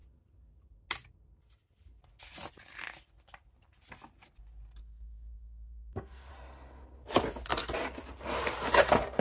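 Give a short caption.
Unboxing packaging handled by hand: a few light clicks and a short paper rustle.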